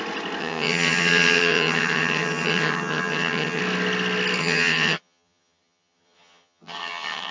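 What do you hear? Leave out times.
A 16 mm carbide endmill spinning in a mini lathe's four-jaw chuck, milling a slot into the lathe's toolpost.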